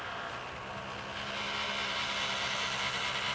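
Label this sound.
excavator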